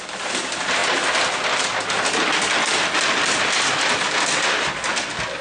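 A large paper wall map rustling and crackling as it is handled and rolled up, loudest in the middle.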